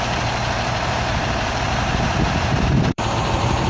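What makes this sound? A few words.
fire engine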